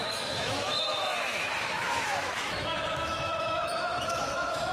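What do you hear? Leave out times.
Live basketball game sound in a large, echoing gym: balls bouncing on a hardwood court, players' and onlookers' voices, and several short high squeaks.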